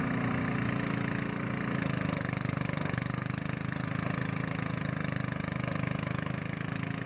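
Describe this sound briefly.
Engine-driven portable rice thresher running, with a steady engine note over the rushing noise of stalks going through the drum.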